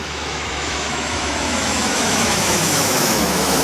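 Boeing 737 airliner on landing approach passing low overhead: the jet engines' rushing noise builds steadily to its loudest as the plane crosses overhead near the end, with a high whine that begins to drop in pitch.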